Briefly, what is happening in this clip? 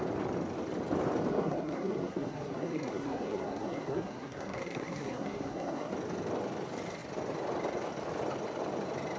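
Strong wind rushing over the microphone above choppy water: a loud, steady noise that swells and eases.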